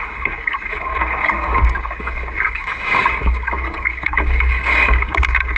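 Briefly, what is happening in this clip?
Sailboat under way: water rushing and splashing along the hull, with wind rumbling on a bow-mounted camera's microphone, and scattered short knocks from the crew working the foredeck gear.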